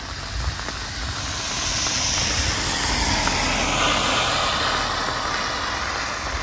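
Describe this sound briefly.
Steady rain falling on wet pavement and foliage.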